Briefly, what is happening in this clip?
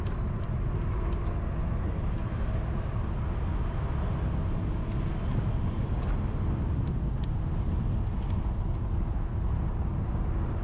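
Steady street noise heard from a moving bicycle: a low rumble of wind and tyres.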